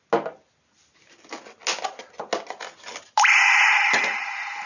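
Packaging being handled on a table: a knock as the metal trimmer is set down, a string of light clicks and taps, then a louder sliding rasp that starts suddenly and fades over about a second and a half as the cardboard insert is drawn out of its box.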